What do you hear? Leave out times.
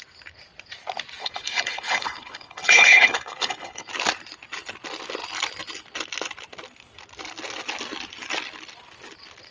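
Plastic bags crinkling and rustling in the hand as seasonings are handled and sprinkled into a pot.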